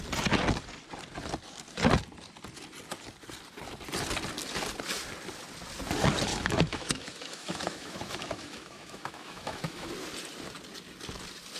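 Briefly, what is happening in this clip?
Dry reeds and brush rustling and crackling as someone pushes through them, with a few sharper knocks.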